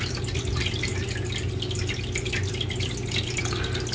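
Water dripping and trickling steadily in a turtle tank from its filter return, over a steady low hum of the filter pump.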